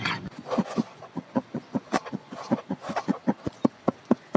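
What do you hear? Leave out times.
Cleaver chopping raw chicken on a chopping board to mince it into keema.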